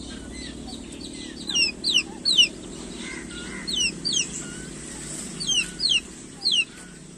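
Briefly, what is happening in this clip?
A flock of young chickens peeping: many short, high, falling peeps, some in quick pairs, over a steady low hum.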